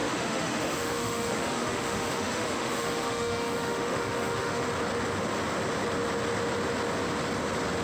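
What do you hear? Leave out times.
Automated tunnel car wash equipment running loud and steady: motors and pumps hum under a hiss of water spray.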